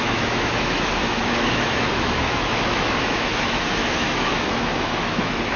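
Hakone Tozan Railway Moha 1/Moha 2 electric train running away up the line after departing, heard as a steady rushing noise with no clear rhythm.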